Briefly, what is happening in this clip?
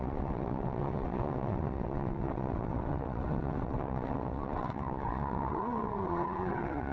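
Motorcycle at freeway speed: steady wind and road roar over the engine's drone, which slowly drops in pitch as the bike eases off.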